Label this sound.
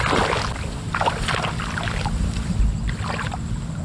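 water splashing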